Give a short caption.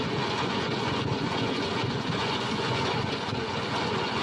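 Small petrol engine driving a multi-purpose grass chopper, running steadily at working speed while material is fed by hand into its hopper.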